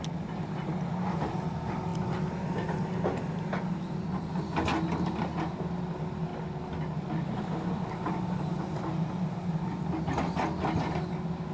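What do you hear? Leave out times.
Tracked hydraulic excavator's diesel engine running steadily while it digs, with scattered sharp clanks and scrapes of the steel bucket against rock and gravel.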